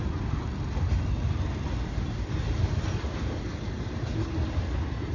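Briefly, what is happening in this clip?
Cars of a BNSF intermodal freight train, loaded with double-stack containers and highway trailers, rolling past: a steady rumble of steel wheels on the rails.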